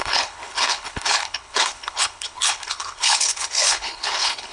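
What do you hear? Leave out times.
Cheetos corn snacks crunching and crackling in an irregular, rapid run of crisp crunches.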